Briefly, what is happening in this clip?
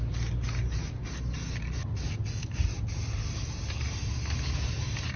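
Aerosol spray paint can hissing in repeated passes, broken by many brief stops between strokes.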